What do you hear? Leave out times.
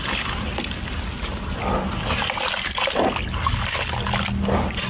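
Soft red dirt crumbled by hand into a bowl of water: gritty crumbling with irregular small splashes and wet sloshing as the dirt falls in.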